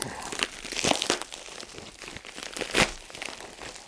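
Plastic poly mailer envelope crinkling and rustling as it is pulled and torn open by hand, in irregular crackles with a sharper, louder crackle about three seconds in.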